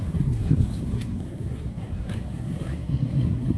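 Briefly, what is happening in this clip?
Footsteps of a person walking on asphalt, with an uneven low rumble of wind on the microphone that swells several times.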